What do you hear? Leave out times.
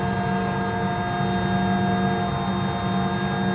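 Ship's deck crane machinery, its hydraulic power unit, humming steadily with several tones.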